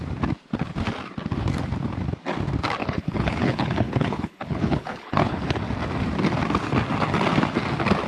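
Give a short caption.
Skis moving over snow, stride after stride, in an uneven rhythm of scraping and crunching.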